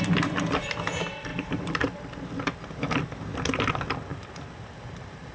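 Wooden Railway toy engine and coaches pushed by hand along wooden track: wheels rolling with a low rumble and irregular clicks and clacks as they cross the track joints, quieter in the last second or two.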